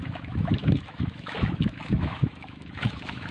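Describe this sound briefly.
Wind buffeting the microphone in gusts and water splashing against the side of a small fishing boat as a wet trammel net is hauled in by hand over the gunwale.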